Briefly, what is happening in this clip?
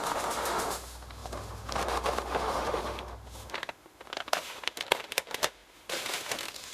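Crinkling, rustling and tearing of a fertilizer bag as it is opened and handled, with scattered sharp crackles.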